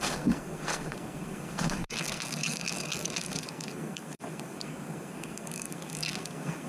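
Footsteps and rustling in dry fallen leaves, with scattered small clicks and a brief flurry of them a little over one and a half seconds in. The sound drops out for an instant twice.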